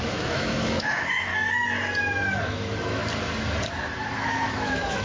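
A rooster crowing: one long crow starting about a second in, followed by a fainter call near the end.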